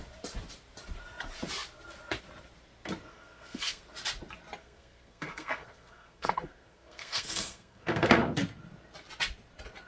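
Small hard objects being picked up and set down on a wooden coffee table by hand: scattered light knocks and clicks, with a louder, longer clatter a little past seven and a half seconds in.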